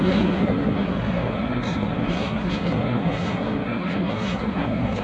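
Steady low room hum, with a few faint scratches of a pen writing on paper.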